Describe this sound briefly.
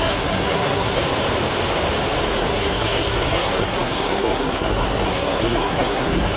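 Heavy rain falling steadily: an even, unbroken rushing hiss.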